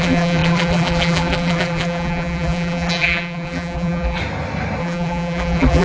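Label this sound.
room tone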